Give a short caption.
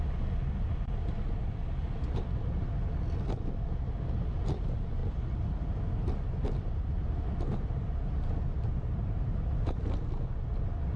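Road traffic noise over a steady low rumble, with scattered clicks.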